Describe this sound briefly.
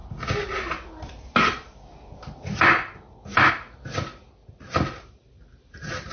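Kitchen knife slicing a red bell pepper on a wooden cutting board.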